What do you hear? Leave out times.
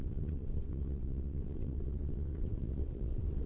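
Wind buffeting the microphone of a camera riding on a mountain bike at speed down a dirt singletrack, a steady heavy rumble, with scattered small clicks and rattles from the bike over the bumpy trail.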